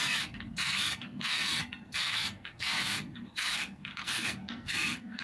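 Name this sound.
spray can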